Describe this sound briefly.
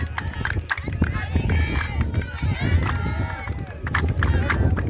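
Several men's voices talking over one another as they greet, with a steady low rumble of wind on the microphone underneath.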